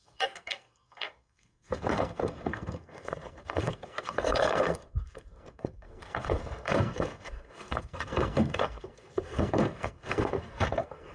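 Battery tub being worked loose and lifted out of a Ford Focus engine bay: a busy run of knocks, clicks, scrapes and rattles starting about one and a half seconds in, with a louder scraping rush about four and a half seconds in.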